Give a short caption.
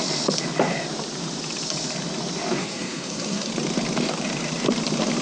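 Liv Hail mountain bike rolling along a dirt singletrack: steady tyre noise on the dirt with frequent sharp clicks, knocks and rattles from the bike over bumps.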